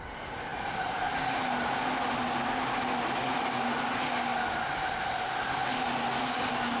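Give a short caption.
Electric trains running past on the rails, among them a JR East 255 series limited express, in separately recorded passes with abrupt cuts between them.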